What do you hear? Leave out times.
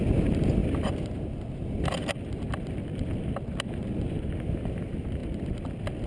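Mountain bike rolling fast over a rocky dirt trail: a steady low rumble of tyre noise and wind on the microphone, broken by sharp rattles and knocks as the bike hits stones.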